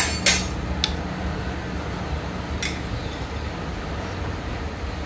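A few light clinks and clicks of a spoon against seasoning jars and containers, a cluster right at the start and single ones spread through, over a steady low hum.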